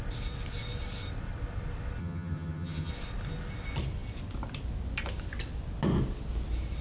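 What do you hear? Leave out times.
Knife blade being stroked across a wet 600-grit whetstone, three separate gritty scraping strokes, the last one short.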